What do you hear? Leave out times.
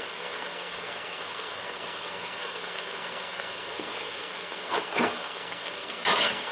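Vegetables sizzling steadily in a hot stainless steel skillet.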